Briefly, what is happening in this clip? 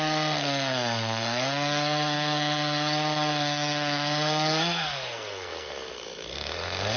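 Stihl MS260 two-stroke chainsaw at full throttle cutting through oak logs, its pitch dipping briefly each time the chain bites under load.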